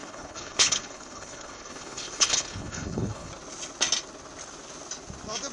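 Metal mechanism of a tractor-drawn field machine clanking at a regular pace, four sharp clanks about a second and a half apart, with a dull thud between the second and third.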